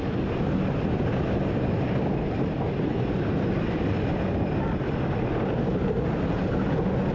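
Wooden roller coaster train running fast along its track: a loud, steady rumble and clatter of the wheels on the wooden structure.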